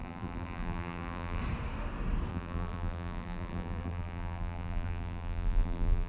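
Steady outdoor background noise with a low rumble throughout, like traffic noise.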